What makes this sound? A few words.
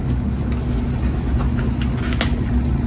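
room hum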